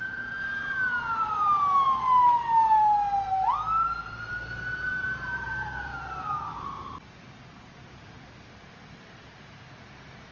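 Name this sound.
police siren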